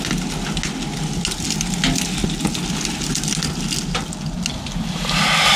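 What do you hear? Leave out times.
Wood fire in a titanium backpacking tent stove crackling as it burns down its last fuel, with irregular sharp pops and snaps over a low hiss.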